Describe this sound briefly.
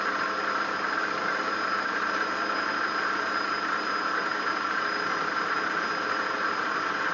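Drill press motor running steadily with a steady whine while drilling a row of holes in a thin aluminium plate.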